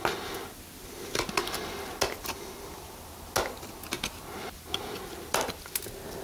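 Tin snips cutting a homemade exhaust gasket from Fel-Pro Fel-Ramic metal-cored gasket sheet: a series of sharp snips at irregular intervals, with quiet handling of the part between cuts.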